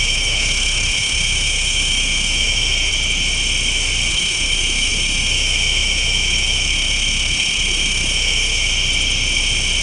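A steady chorus of insects calling. A higher-pitched trill drops out for about a second roughly every three seconds and comes back with a few quick pulses.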